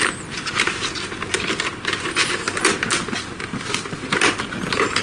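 Hands working plastic intercom parts and cables into a motorcycle helmet's fabric and foam lining: a string of small clicks and taps over soft rustling, with the sharpest clicks about three seconds in and again near four and a half seconds.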